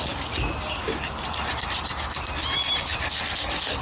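Filleting knife sliding between skin and flesh of a flathead fillet on a bamboo cutting board, skinning it: faint, irregular scratching with small clicks of the blade on the board.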